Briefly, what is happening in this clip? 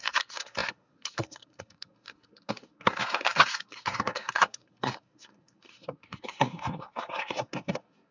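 Foil-wrapped trading card packs crinkling and rustling as they are handled and pulled out of a cardboard hobby box, in irregular bursts with short pauses.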